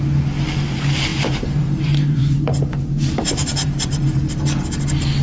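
Pen scratching on paper in short strokes, over a steady low hum.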